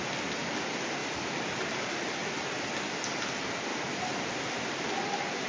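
Steady rushing of the Beas River in flood: fast, muddy floodwater pouring past in an even, unbroken noise.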